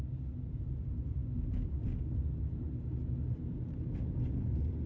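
Low, steady rumble of city street traffic, with a few faint clicks.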